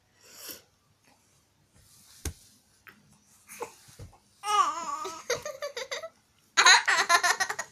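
A child's high-pitched laughter in bursts, starting about halfway through and loudest about three quarters of the way in; the first half is quiet.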